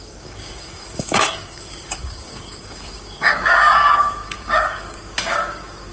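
A metal food bowl set down on a concrete step with one sharp clank, followed a couple of seconds later by several short calls from chickens.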